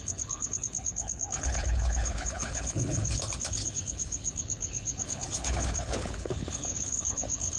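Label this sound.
pigeon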